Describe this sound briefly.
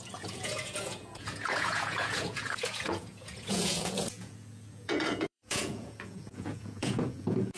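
Water running and splashing in several short stretches, each starting and stopping abruptly.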